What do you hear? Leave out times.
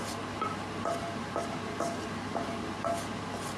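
Metal spatula scraping and knocking against a wok as the last of the sauce and garlic is scraped out over the food.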